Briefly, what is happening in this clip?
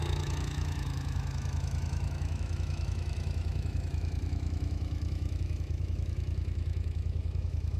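An off-road vehicle engine idling steadily close by, a strong, even low drone.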